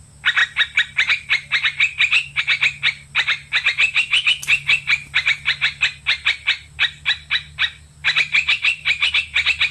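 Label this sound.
animal call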